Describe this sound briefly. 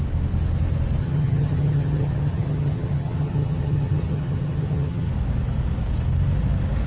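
Car engines running as cars drive slowly past one after another.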